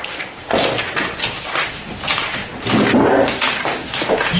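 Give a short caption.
Bible pages being leafed through, with dry rustling and small handling knocks, while the passage is looked up.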